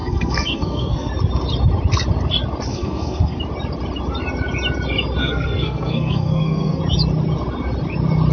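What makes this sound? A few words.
bird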